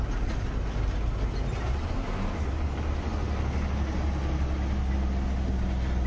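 Tata 3118 twelve-wheel truck's diesel engine running steadily under way with road noise, heard from inside the cab. The low drone firms up and grows stronger about two seconds in.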